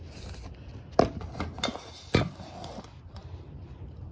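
Handling noise of a phone being set down and propped in place: two sharp knocks about a second and about two and a half seconds in, with smaller clicks and rustling between them.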